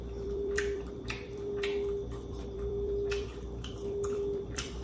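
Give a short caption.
Close-up eating sounds of someone eating seafood: wet chewing and smacking with many sharp clicks. A faint steady hum at a single pitch switches on and off several times.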